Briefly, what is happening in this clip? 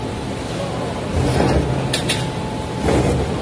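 Steady machine hum of a metal shop with a faint constant tone, broken by a few knocks and clanks of steel parts handled on a steel welding table.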